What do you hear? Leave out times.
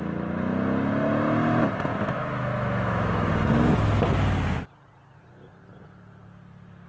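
Mercedes-AMG GLE 63's 5.5-litre biturbo V8 accelerating hard, its pitch rising again and again through the gears in a run of short clips, with sharp cracks in between.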